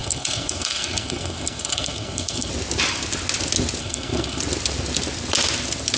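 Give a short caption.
Crackling fire: irregular sharp pops and snaps over a steady low rush.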